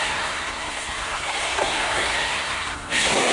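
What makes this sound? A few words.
sea waves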